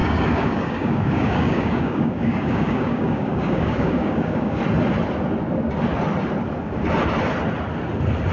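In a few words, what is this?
vehicle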